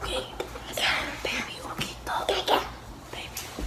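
Children whispering to each other in hushed, breathy voices.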